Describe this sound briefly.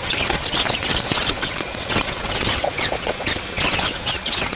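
Plastic bags and paper packaging crinkling and rustling as they are handled and opened, an irregular stream of crackles.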